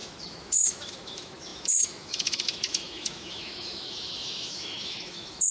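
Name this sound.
pied flycatcher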